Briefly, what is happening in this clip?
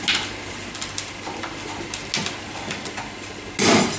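Granular akadama–kiryuzuna bonsai substrate rustling and ticking faintly as it is worked in around the roots with a chopstick.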